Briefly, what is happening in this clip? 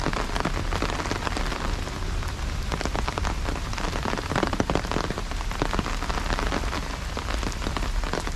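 Heavy rain falling steadily, its drops pattering on an umbrella and on the wet paved path in a dense crackle of individual hits, over a steady low rumble.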